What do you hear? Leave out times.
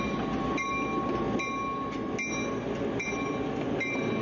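Passenger train rolling past, its wheels clattering over the rail joints.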